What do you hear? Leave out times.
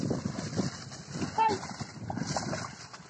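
Bullocks' hooves and a dragged leveller squelching and sloshing through wet paddy mud and standing water, in a continuous irregular churn.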